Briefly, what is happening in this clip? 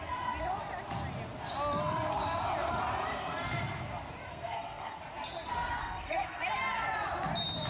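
Basketball bouncing on a hardwood gym floor during play, amid continuous spectator chatter and shouts in the gymnasium.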